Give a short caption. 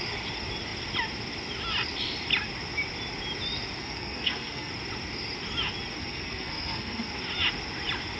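Wild birds calling with many short, scattered chirps and calls over a steady high-pitched hum.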